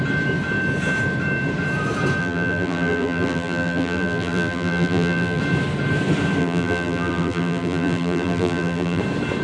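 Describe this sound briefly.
Freight train rolling past at close range.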